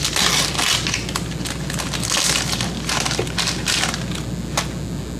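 Foil wrapper of a trading-card pack being torn open and crinkled as the cards are pulled out: a run of irregular crackles and rustles.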